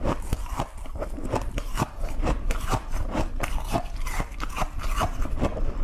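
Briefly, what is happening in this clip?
Shaved ice being chewed close to a clip-on microphone: loud, rapid, continuous crunching with some scraping.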